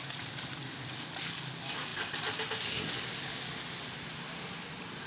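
Street traffic noise with an engine's steady low hum, and some light clicks and rustles in the first couple of seconds.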